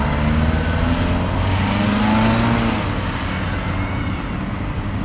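Car engine accelerating as the car pulls away, its pitch rising over the first few seconds, then easing off as it drives off.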